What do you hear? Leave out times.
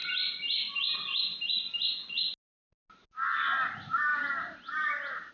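Birds calling.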